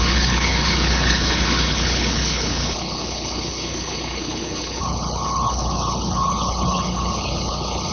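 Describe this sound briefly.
Wood-Mizer LT15 band sawmill running steadily, its motor droning as the band blade saws through a Douglas fir cant.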